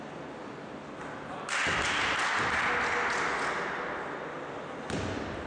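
A basketball free-throw shot: about two seconds in the ball strikes the rim or backboard with thuds and a sudden burst of noise that slowly fades, then a thud of the ball on the gym floor about five seconds in.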